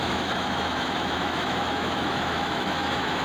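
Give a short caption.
Belt-driven threshing machine running steadily under an engine's drone as mustard plants are fed into it to separate the seed.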